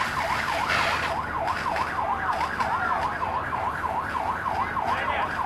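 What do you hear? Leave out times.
Fire engine siren sounding a fast, continuous warble.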